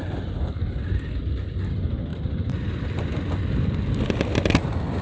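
Motorcycle riding: the engine and road rumble build up as the bike gets under way, then hold steady.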